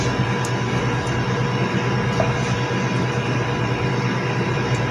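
Steady machine hum and hiss of kitchen equipment, with a few faint taps of a knife on a plastic cutting board as cherry tomatoes are halved.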